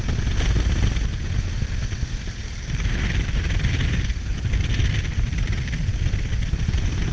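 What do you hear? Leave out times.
Engine of a Fokker Dr.I triplane replica running steadily on the ground, propeller turning, heard from the open cockpit.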